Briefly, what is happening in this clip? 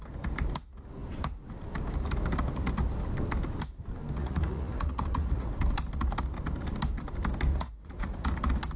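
Fast typing on a computer keyboard: keystrokes clicking in quick runs, broken by several short pauses.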